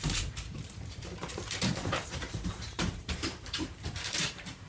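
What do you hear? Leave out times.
Small dog's claws clicking and skittering on a hardwood floor in quick, irregular steps as it hunts for a scent.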